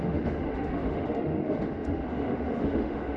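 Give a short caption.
KiHa 54 diesel railcar running along the track, heard from its rear cab.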